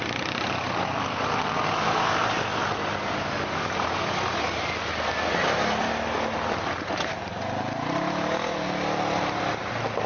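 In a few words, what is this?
ATV engine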